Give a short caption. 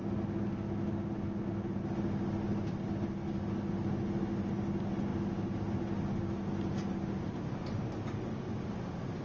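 City route bus cruising, heard from inside the passenger cabin.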